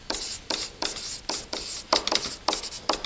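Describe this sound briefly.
A stylus scratching and tapping on a tablet surface while handwriting, faint.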